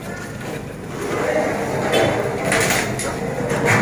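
Steel pipes and frame sections clattering as they are carried and handled, with a few metallic clanks around the middle, over background voices.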